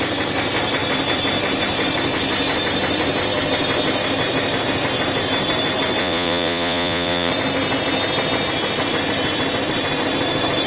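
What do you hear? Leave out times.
Electrolux EWF9042R7WB front-loading washing machine spinning up its drum with a light load.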